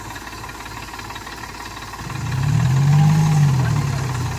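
Eicher tractor's diesel engine running at idle, then revved up once about two seconds in and let back down, the pitch rising and falling, while the tractor sits bogged in deep mud.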